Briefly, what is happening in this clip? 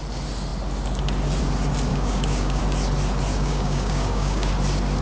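A whiteboard eraser rubbing marker ink off a whiteboard in repeated wiping strokes, over a steady low electrical hum.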